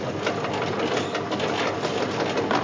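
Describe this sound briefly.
Egg grading machine running steadily, with eggs clattering along its roller conveyor and a few sharper knocks.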